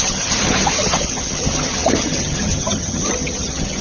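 Steady high-pitched insect drone, unbroken throughout, with faint distant voices underneath.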